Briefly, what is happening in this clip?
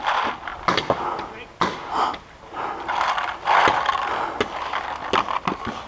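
Paintball markers firing: scattered sharp pops throughout.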